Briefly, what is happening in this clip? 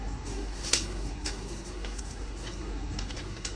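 Interior of a Skoda trolleybus: a steady electric hum with a low drone and a faint high whine, broken by scattered sharp clicks and rattles from the body and fittings.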